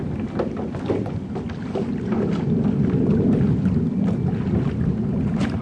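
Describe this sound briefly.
Continuous rumbling wind and water noise, as on a small boat on open water, with frequent short crackles and splashes.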